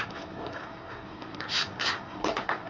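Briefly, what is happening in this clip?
Scissors cutting through stiff clear plastic knife packaging.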